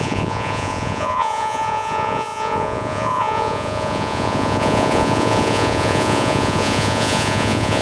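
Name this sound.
freight train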